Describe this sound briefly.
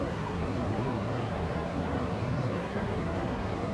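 Steady rushing background noise of an underground MRT station platform with a faint low hum, even throughout, with no train moving and no announcement.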